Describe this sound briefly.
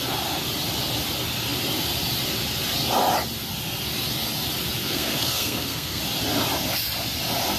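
Hot-water pressure washer jet spraying into a truck's engine bay: a steady hiss with steam.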